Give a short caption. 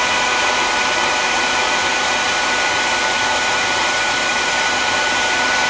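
Hair dryer running: its motor spins up to a steady whine of blowing air.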